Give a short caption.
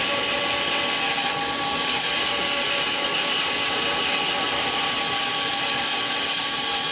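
Hammer N3800 bandsaw resawing 150 mm oak with a 3/4-inch SuperTuff Fastcut blade: a steady, dense cutting hiss over the machine's hum.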